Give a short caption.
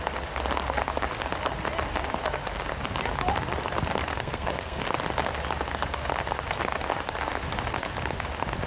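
Dense, continuous crackling patter of many small ticks over a low rumble, with no let-up.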